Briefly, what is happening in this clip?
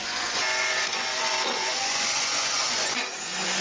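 Electric miter saw running and cutting a wooden board.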